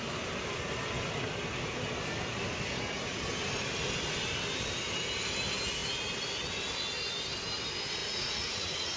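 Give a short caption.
Gas-turbine engines of H1 Unlimited racing hydroplanes, a steady loud roar.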